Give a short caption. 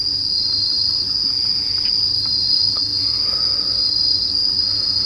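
Night insects chirring: one steady, high-pitched trill.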